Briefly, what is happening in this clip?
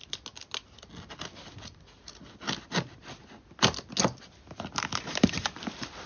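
Cardboard parcel being unpacked by hand: packing tape torn off, flaps opened, and plastic bubble-wrap bags crinkling and rustling, with scattered sharp clicks.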